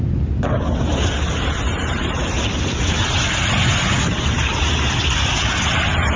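Steady low rumble with a rushing noise like wind buffeting the microphone. A brighter hiss joins abruptly about half a second in and carries on.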